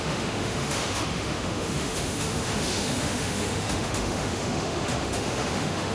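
Cornetto production and carton-packing line machinery running: a steady wash of motor and conveyor noise with a low hum, broken every second or so by sharp clicks, often in pairs, from the carton-handling mechanisms.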